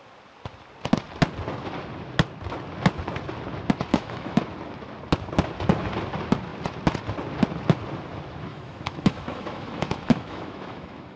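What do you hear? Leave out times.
Aerial fireworks display by Scarsella Fireworks.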